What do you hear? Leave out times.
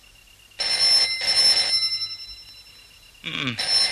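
Telephone ringing.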